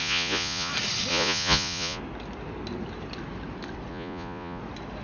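Pork-wrapped leek skewers sizzling over charcoal on a small grill, a loud hiss with crackling pops as fat drips onto the coals. The sizzle cuts off a little over one and a half seconds in, leaving quieter surroundings with a few faint light clicks.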